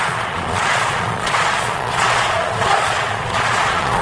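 Stadium crowd noise with spectators clapping in a slow, even beat, about one clap every 0.7 seconds, during a high jumper's run-up and jump.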